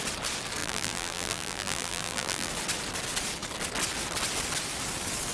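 Humsafar Express passenger train running: a steady rushing noise full of rapid, irregular crackling clatter.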